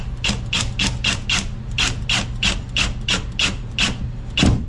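Cordless FLEX 24V drill/driver driving a screw through the drywall into a wood backer strip: a regular run of sharp rasping clicks, about three a second, ending with one louder knock just before the end.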